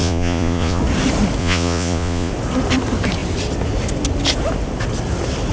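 Outdoor ambience: the low murmur of distant visitors' voices over a steady low rumble of wind on the microphone, with scattered faint clicks.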